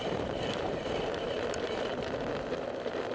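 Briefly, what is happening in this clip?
Riding noise from a bicycle-mounted camera on a paved trail: a steady rush of air and tyres on pavement, with scattered light clicks and knocks.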